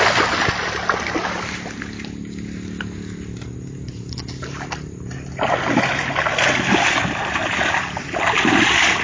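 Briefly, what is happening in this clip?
Shallow water splashing and sloshing in several irregular bursts as a person wades, plunges a conical bamboo fish trap and gropes with her hands in the water.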